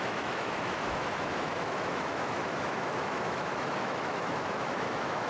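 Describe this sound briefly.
Recorded Pacific Ocean surf washing over rocky shore, a steady rush of water. The sound changes suddenly in loudness and tone several times as one wave recording cuts to another.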